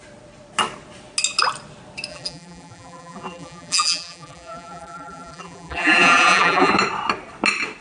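A glass jar and ceramic dishes clinking and knocking on a stone countertop as sliced pickled olives are tipped from the jar into a small ceramic bowl: a few sharp clinks, then a louder scraping rattle with knocks about five and a half seconds in as the dishes are moved.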